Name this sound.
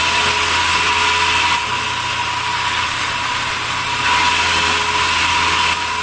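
band saw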